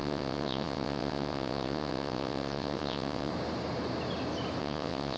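Steady low drone and rumble from a large container ship passing close by. A few short, high bird chirps come through it, about one every second.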